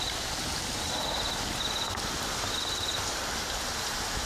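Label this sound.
animal chirping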